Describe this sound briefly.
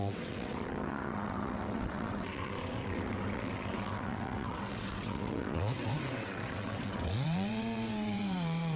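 Two-stroke chainsaw cutting through dead oak.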